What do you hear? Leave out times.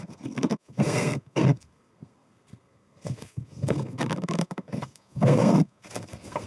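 Embroidery thread being pulled through fabric while working chain stitch.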